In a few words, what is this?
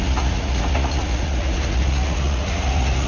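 excavator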